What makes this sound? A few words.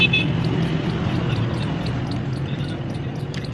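hex key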